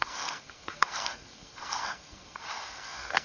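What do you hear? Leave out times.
Steel-pin slicker brush drawn through a cat's fur.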